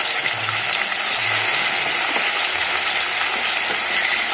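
Country chicken pieces sizzling in hot sesame oil with onions and tomato in a pressure cooker, a steady hiss.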